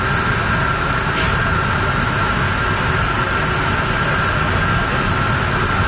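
Loud, steady machinery drone: a low rumble with a constant high-pitched whine on top, unchanging throughout.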